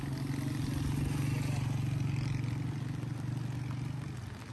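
Motorcycle engine passing close by on a wet road, loudest about a second in and fading as it moves away.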